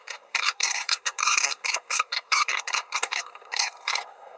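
A quick run of short, high-pitched squeaks, several a second, as the Allis-Chalmers 175's rear axle assembly is pushed and slid into the rear housing. The squeaks thin out near the end.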